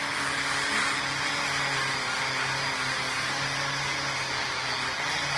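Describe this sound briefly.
Angle grinder with an abrasive disc running steadily while grinding rust off a steel sword blade: a steady motor hum under the hiss of the disc on the metal.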